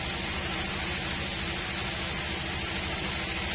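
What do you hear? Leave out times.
Band sawmill running steadily, its band blade sawing lengthwise through a thick old teak log on the carriage. The machine's hum and the cutting hiss hold even throughout.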